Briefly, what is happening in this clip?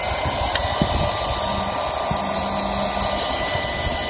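Electric heat gun running steadily, blowing hot air onto a freshly applied muffler repair paste patch to cure it.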